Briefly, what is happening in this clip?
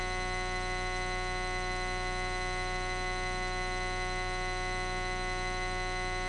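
Steady hum of several pitches held at once in the cockpit audio of a light aircraft in flight, with no change in pitch or level.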